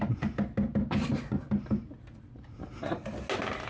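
A woman's voice makes a quick run of short, evenly spaced sounds for about the first two seconds. A single sharp click comes about three and a half seconds in.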